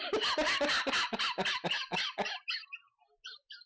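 A man laughing out loud at his own joke, in a run of quick pulses that dies away about two and a half seconds in, trailing off to faint traces.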